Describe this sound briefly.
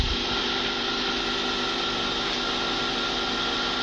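Water-cooled stone-cutting circular saw running steadily with a constant motor hum and hiss.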